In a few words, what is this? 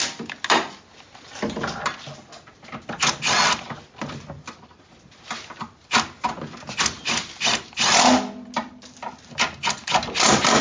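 cordless ratchet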